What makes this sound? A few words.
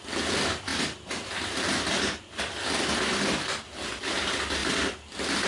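balance disc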